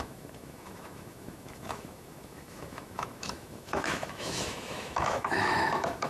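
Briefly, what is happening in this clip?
Scattered small clicks and taps as a plastic radio-control transmitter case is handled and its screws worked with a screwdriver.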